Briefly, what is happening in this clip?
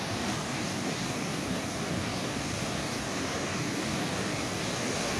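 Ocean surf breaking and washing over the shore in a steady rush, with wind buffeting the microphone.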